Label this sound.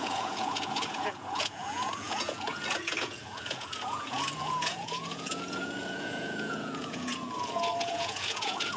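police siren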